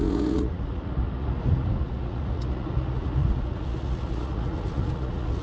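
Ford Focus ST heard from inside the cabin on a wet road: the steady engine note drops away about half a second in, leaving low road rumble and tyre noise. A single short tick comes about two and a half seconds in.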